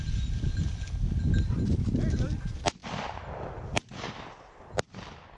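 Three shotgun shots about a second apart, each sharp crack followed by a fading echo, fired at a flushed quail. Before the shots, a loud low rumble for about three seconds.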